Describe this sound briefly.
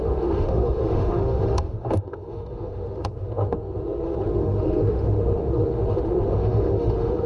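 Wind rushing over the microphone of a handlebar-mounted camera on a moving road bike, with the front tyre rolling on the road, a steady noise.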